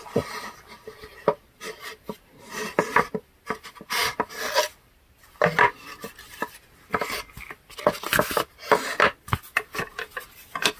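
Handling noises of a miniature wooden dollhouse bed and its padded mattress: soft rubbing with scattered small taps and knocks against the wooden tabletop, the loudest about five and a half seconds in.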